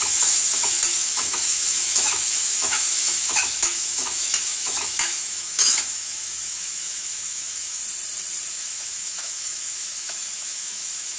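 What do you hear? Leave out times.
Onion-tomato masala frying in oil in a steel kadai, with a steady sizzle throughout.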